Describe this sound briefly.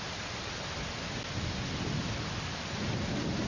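Wind rumbling and buffeting on an outdoor nest-camera microphone over a steady hiss.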